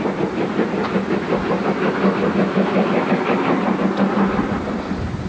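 A train's wheels clattering over the rail joints out of sight, over a steady low hum, dying away near the end.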